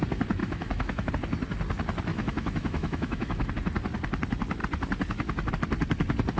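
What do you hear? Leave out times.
Helicopter in flight, its rotor and engines running steadily with a fast, even blade chop over a deep low drone.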